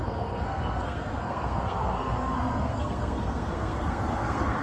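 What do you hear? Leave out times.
Outdoor storm ambience: a steady rushing noise with a low rumble, typical of wind on the microphone, with a few faint bird chirps.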